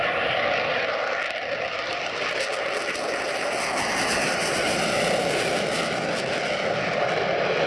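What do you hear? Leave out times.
Twin General Electric J79 turbojets of an F-4 Phantom on a low flyby: jet noise building as it approaches.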